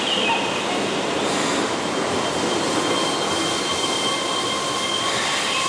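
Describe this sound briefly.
Keihan 13000-series electric commuter train starting to pull away from a station platform: a steady high whine from its traction motors over a constant loud hiss of train and wheel noise.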